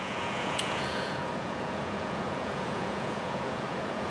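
A lighter clicks once, then its flame gives a steady hiss while a cigar is being lit.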